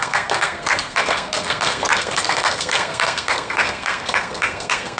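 A few people clapping: separate, uneven claps, several a second.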